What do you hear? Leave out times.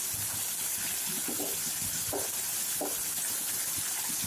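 Chopped tomatoes simmering and sizzling in oil in a kadai on the stove, a steady hiss.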